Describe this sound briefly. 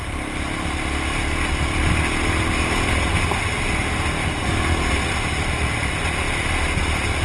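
Dirt bike engine running while riding along, the revs climbing several times as it accelerates.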